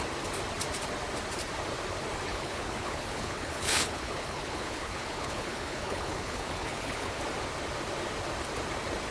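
Steady background hiss, with a few faint clicks and one short scrape about three and a half seconds in as the cast-iron hydraulic pump sections are handled on the bench.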